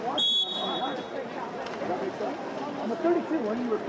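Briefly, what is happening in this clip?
Many voices of players and spectators shouting and talking over one another at a water polo game.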